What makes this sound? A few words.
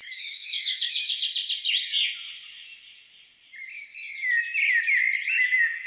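bird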